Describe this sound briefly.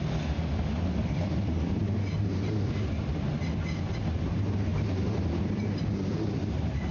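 Third-rail suburban electric multiple unit approaching and drawing into the platform.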